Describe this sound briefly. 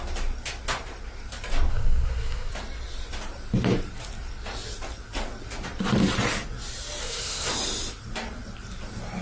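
Close-up eating sounds: wet chewing and mouth clicks, and fingers squishing rice mixed with fish curry.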